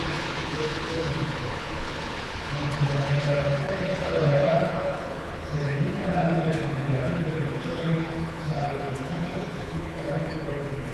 On the very first day of enforced confinement, police cars towing PA systems circulated around Spanish cities, booming out a prerecorded message announcing the lockdown. It sounded rather ominous, particularly to those of us who had recently watched the "Chernobyl" series.
It caught me rather unprepared - I had to rush out to the balcony, recorder in hand, and set levels and ride gain as I went. Thus the technical issues with the recording. Still, it was as good as a run-and-gun recording could go, and, listening back, it does seem to irradiate that sense of shock of the first days of the quarantine.
Burgos, Castilla y León, España, 16 March 2020, 20:45